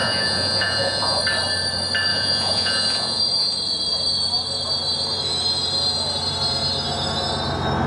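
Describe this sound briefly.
SunRail commuter train on the move.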